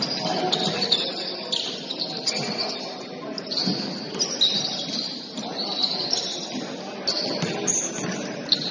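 Basketball shoes squeaking on a hardwood gym floor during play, many short high squeaks, with one sharp knock about six and a half seconds in.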